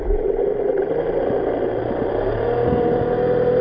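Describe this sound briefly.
Boat engine and propeller heard underwater, pulling at full power against an anchor.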